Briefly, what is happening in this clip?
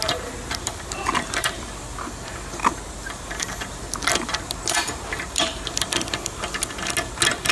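Small toy Hitachi EH3500AC II dump truck handled on a hard tabletop.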